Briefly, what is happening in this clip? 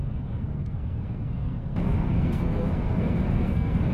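Steady low rumble of a Shinkansen Nozomi bullet train's passenger car at speed, heard from inside the cabin.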